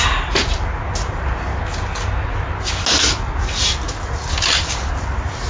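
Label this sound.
handling noise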